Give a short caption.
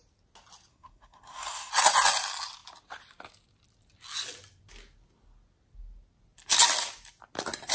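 Small plastic containers and toys handled close up: lids clicking and opening, and small plastic beads rattling inside a clear tub, in short bursts with quiet gaps between.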